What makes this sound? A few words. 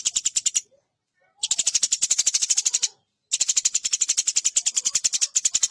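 sparrow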